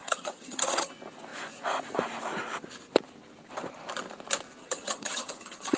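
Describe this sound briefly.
Irregular scuffling and rustling with many sharp clicks and taps, from a puppy scrambling after a cat toy on carpet and bedding while the phone filming it is handled.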